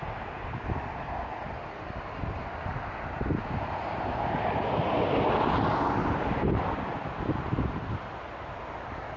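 Wind buffeting the microphone in irregular gusts, with a few sharper thumps, the strongest about six and a half seconds in. A broad rushing noise swells up and fades again around the middle.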